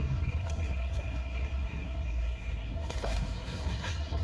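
Outdoor ambience: a steady low rumble under a high, rising chirp that repeats about three times a second and stops just before three seconds in. A single sharp knock follows a few tenths of a second later.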